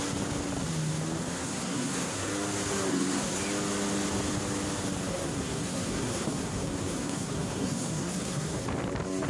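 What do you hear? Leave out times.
Motorboat engine towing at speed.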